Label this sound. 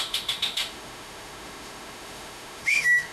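whistle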